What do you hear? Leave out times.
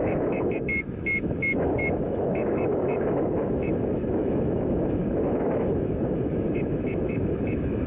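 Airflow rushing over the microphone of a paraglider in flight. Over it.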